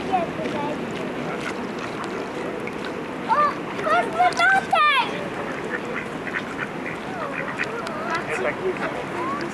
Nowa Huta Bay, Kraków, Poland - (882) Ducks and kids
An attempt to record a group of ducks. As usual, they've become shy while in front of a microphone.
Recorded with Olympus LS-P4.